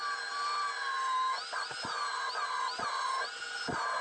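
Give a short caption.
Angle grinder grinding a steel frame cross brace, heard faintly, its whine wavering in pitch as it bites into the metal, with a few short clicks.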